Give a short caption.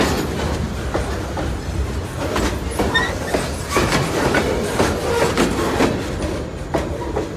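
Freight train of lumber-loaded centerbeam flatcars rolling past, wheels clattering over the rail joints with brief wheel squeals.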